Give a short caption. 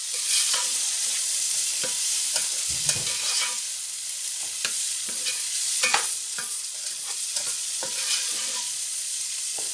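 Diced vegetables sizzling in oil in a large non-stick sauté pan as they sweat, stirred with a spatula that scrapes and taps against the pan. The sizzle is steady, with frequent short scrapes and a few louder knocks of the spatula on the pan.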